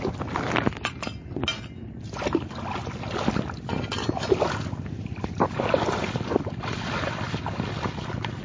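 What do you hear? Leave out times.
Shallow muddy water in a flooded rice paddy splashing and sloshing irregularly as a person wades and works in it by hand.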